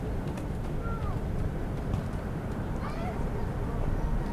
Bord du lac d'Aix les Bains, Tresserve, France - Plage du Lido
Le temps est gris, au bord du chemin lacustre réservé aux piétons et cyclistes près de la plage du Lido, bruit de la ventilation du restaurant bar, quelques baigneurs, les passants et la circulation sur la route voisine.